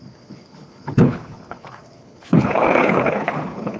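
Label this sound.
ice cubes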